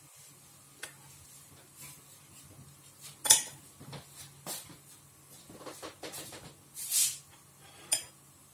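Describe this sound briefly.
Small clinks, taps and scrapes of hands working with bowls of filling: a plastic bowl of cinnamon sugar and a glass bowl of grated apple, as cinnamon sugar is sprinkled onto dough. Scattered single clicks and short scraping rustles.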